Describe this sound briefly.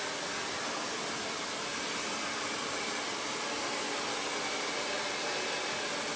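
Handheld hair dryer blowing steadily during a blow dry of short hair.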